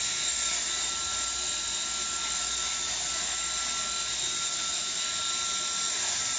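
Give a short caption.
Electric shaver running with a steady whine, held against a man's chin and jaw to cut his beard.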